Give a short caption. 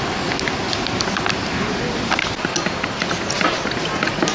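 Chopsticks clicking and tapping against the sides of a small bowl while stirring a thin liquid sauce.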